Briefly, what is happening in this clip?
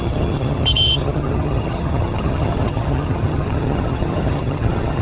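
Motorcycle riding at steady road speed: a continuous engine drone under heavy wind rumble on the bike-mounted camera's microphone.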